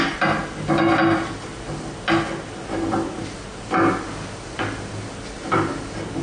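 Irregular knocks and clunks of metal parts and screws being handled and fitted while an aluminium-extrusion CNC router table frame is assembled, the loudest near the start and about three and a half seconds in.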